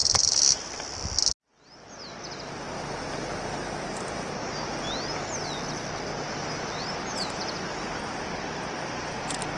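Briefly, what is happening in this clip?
Insects calling outdoors.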